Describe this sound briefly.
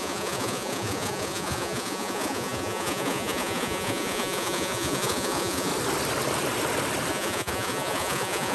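Shallow rocky stream flowing over rocks and splashing down a small cascade: a steady, even wash of running water.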